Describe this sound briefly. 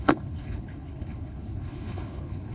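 Someone eating close to the microphone: chewing, with small clicks and scrapes of a wooden fork in a glass food container.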